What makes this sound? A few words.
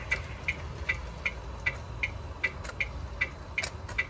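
ticking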